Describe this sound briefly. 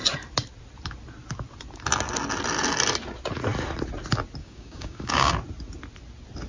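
Small sewing pieces and supplies being handled and put away: irregular rustling and crinkling with scattered light clicks and taps.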